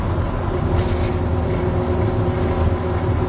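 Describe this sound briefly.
VW T2 camper's air-cooled flat-four engine running under way through a JK Stainless single quiet pack exhaust, heard from inside the cabin.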